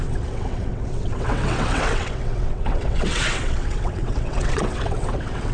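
Choppy lake waves splashing against the hull of an aluminum bass boat, with wind rumbling on the microphone. The splashing swells up every couple of seconds, and a few light knocks come from the hull.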